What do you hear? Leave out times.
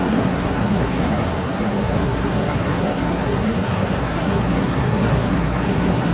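Steady railway-station platform ambience: a constant mechanical hum under an even rush of noise, with no train passing.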